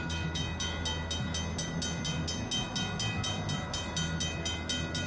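Griswold mechanical crossing bells on the cantilever signals ringing rapidly and evenly, about five strikes a second, over a low steady rumble: the crossing is active and its gates are lowering for an approaching train.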